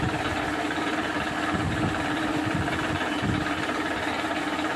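Milling machine spindle running while drilling a hole in the workpiece: a steady mechanical hum with a constant pitch that starts abruptly.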